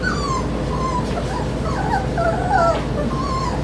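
Four-week-old puppies whimpering and whining: a string of short, high cries that each fall in pitch, overlapping most thickly about two to three seconds in.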